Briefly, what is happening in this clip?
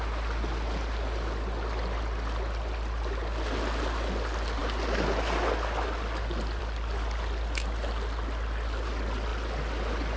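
Small sea waves washing against the stones of a rocky shore, a steady rush that swells now and then.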